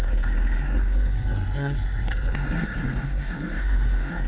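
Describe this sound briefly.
2007 Yamaha Wolverine ATV engine running as the ATV pushes snow with a front-mounted plow blade.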